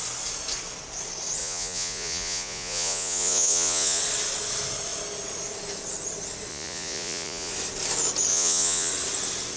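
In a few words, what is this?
RC car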